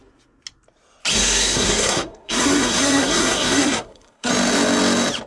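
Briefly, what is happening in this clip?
Power drill boring a hole for a wire to pass through.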